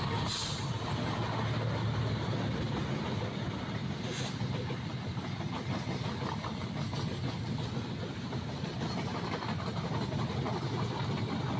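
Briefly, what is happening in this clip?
Passenger train running past close by on the rails: a steady rumble and clatter of wheels and cars.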